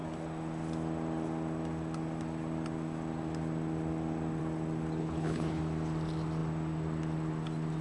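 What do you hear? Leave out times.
Steady motor hum holding one even pitch throughout.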